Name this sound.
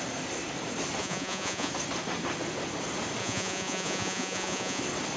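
freight train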